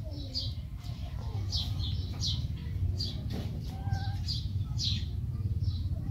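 A small bird chirping over and over, short high chirps coming about one or two a second, over a steady low hum.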